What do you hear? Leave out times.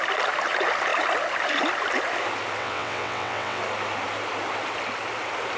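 Shallow river water rushing over a stony riffle.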